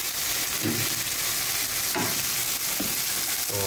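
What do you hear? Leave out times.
Tilapia sisig with onions and green chili sizzling steadily in hot oil in a frying pan.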